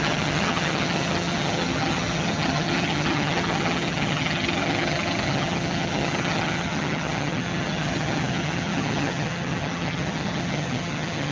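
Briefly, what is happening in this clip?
Several go-kart engines running steadily at once.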